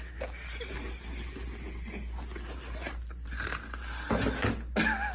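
A dog's plastic cone collar bumping against furniture, giving a few knocks and thumps in the second half over a steady low hum.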